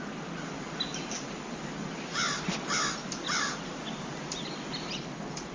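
A crow cawing in the background, three harsh caws in quick succession about halfway through, with faint chirps of smaller birds around them.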